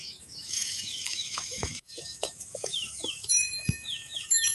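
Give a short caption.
Small bells chiming.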